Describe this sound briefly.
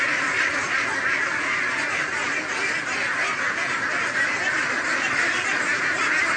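A large flock of domestic ducks quacking all at once: a dense, unbroken din of overlapping calls that stays steady throughout.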